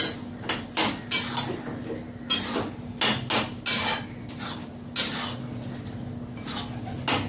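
A spoon stirring curry in a kadai, clinking and scraping against the pan: about a dozen sharp knocks at an uneven pace, over a steady low hum.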